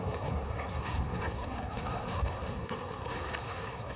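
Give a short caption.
Young terrier puppy whining in short cries that fall in pitch.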